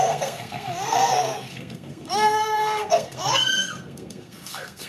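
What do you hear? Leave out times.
A baby laughing and giggling in several separate bursts.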